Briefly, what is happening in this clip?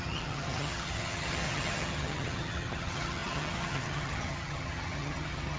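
Road vehicle noise.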